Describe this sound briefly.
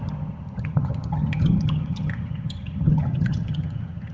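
Underwater water noise picked up through a GoPro's waterproof housing as it hangs on a fishing line.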